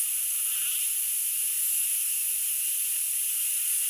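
A steady, high-pitched hiss with no distinct events.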